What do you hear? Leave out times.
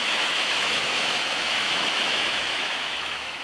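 Wind buffeting the microphone in uneven gusts, over a steady hiss of small waves lapping at a beach shore.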